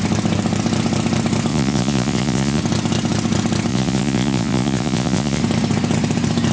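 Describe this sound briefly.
The V-twin engine of a 1966 Harley-Davidson Panshovel 1200 running steadily, with a fast, even firing beat.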